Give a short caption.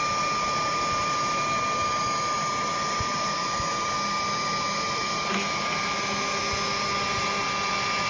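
High-speed CNC router spindle running with a steady high whine while its small end mill cuts a white workpiece, with the hiss of cutting underneath.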